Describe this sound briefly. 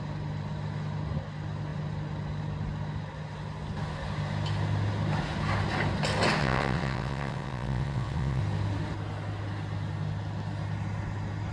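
Demolition excavator's diesel engine running steadily, its pitch shifting in small steps.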